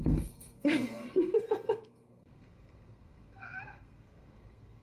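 Domestic cat meowing: a thud just after the start, then a run of several quick meows between one and two seconds in, and one short meow near the four-second mark.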